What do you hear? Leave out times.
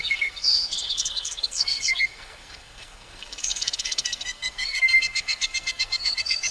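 Several songbirds calling and singing: a steady mix of chirps, whistles and short runs of repeated notes.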